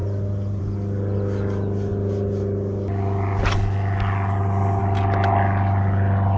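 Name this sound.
outboard motor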